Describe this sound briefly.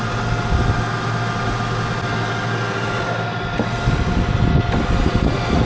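Small electric boat motor running with a steady hum, while wind gusts buffet the microphone.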